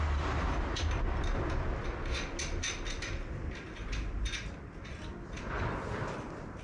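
Scattered light metallic clicks and taps as metal guide rods are set upright into the stud holes of a motorcycle engine's crankcase, used as temporary guides for fitting the cylinder.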